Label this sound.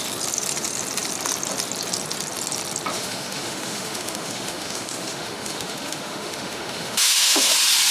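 griddle sizzle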